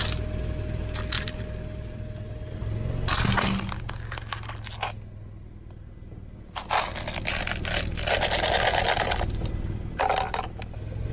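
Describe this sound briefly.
A car tyre rolling slowly over a series of objects, crushing plastic candy containers of jelly beans, a plastic toy and oranges in a string of separate cracking, crackling and squashing bursts. A steady low hum of the car's idling engine runs underneath.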